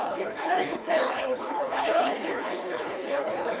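Several voices talking at once, softer than the on-mic speech either side: off-mic chatter and questions from the press in a large room.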